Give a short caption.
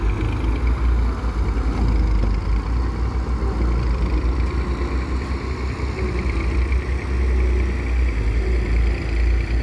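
Diesel engines running steadily: a farm tractor and a Hyundai Robex 1300W wheeled excavator.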